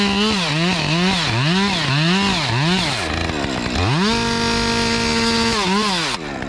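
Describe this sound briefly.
Gas top-handle chainsaw cutting through a pine trunk at full throttle.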